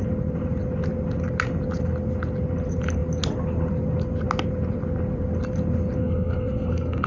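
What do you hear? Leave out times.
Cat eating dry kibble from a ceramic bowl: steady crunching and chewing, with a few short sharp clicks scattered through, over a steady hum.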